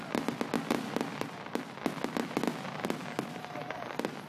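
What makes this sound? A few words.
fireworks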